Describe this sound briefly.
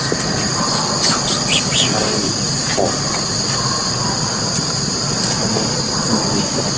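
Steady high-pitched insect chorus, two even shrill tones that go on without a break, with a few faint short clicks in between.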